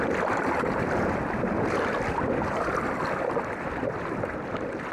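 Strong wind buffeting the microphone, with choppy water splashing and lapping against a kayak as it is paddled.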